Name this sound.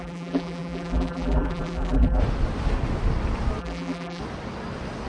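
boat engine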